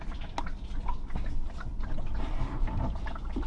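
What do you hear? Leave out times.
Water poured from a plastic bottle into a car's scuttle drain channel, splashing irregularly. It is a leak test of a fresh silicone repair, checking whether water gets through into the footwell.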